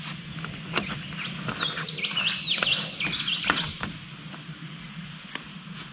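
Wild birds chirping and singing in a quick run of rising and falling calls, loudest about two to four seconds in, with a few sharp clicks as a plastic milk bottle is handled and its screw cap put on.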